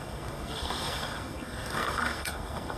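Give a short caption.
A small glass jar's screw cap twisted off and set down on paving: a brief scraping rustle.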